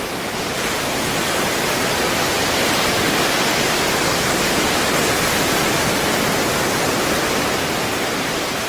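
Ocean surf breaking over a rock shelf: a steady rush of white water that swells a couple of seconds in and eases off near the end.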